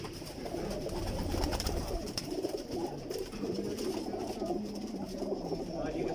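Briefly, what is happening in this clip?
A flock of domestic Teddy pigeons cooing in a small loft, many overlapping coos making a continuous low burble.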